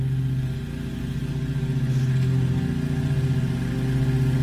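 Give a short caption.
Wright 36-inch stand-on mower running steadily with its blades cutting tall wet grass. The engine hum grows louder as the mower comes closer.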